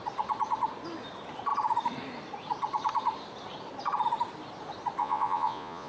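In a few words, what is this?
animal call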